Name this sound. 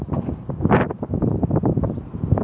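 wind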